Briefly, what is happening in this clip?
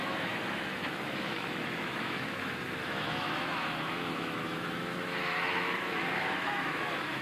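Quad (ATV) engines running, revving up and down as the machines ride, their pitch rising and falling.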